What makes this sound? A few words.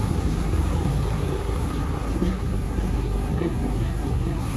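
utility vehicle engine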